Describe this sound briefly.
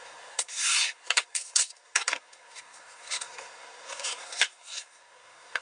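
Wooden strips being handled and pressed onto a plywood beehive cover: wood rubbing and scraping on wood in short bursts.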